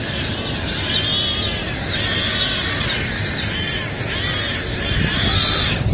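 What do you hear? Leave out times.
Small electric drive motors and gearboxes of a motorised Bruder CAT compact loader model whining as it drives through sand. The whine rises and falls in pitch and breaks off briefly several times as the model stops and starts.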